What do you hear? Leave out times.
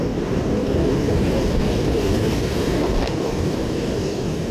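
Steady wash of surf breaking over and around rocks, with wind on the microphone.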